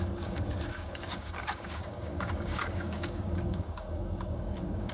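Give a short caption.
Small scattered clicks and taps of hands handling a small DJI drone and working a precision screwdriver on its propeller screws, over a steady low hum.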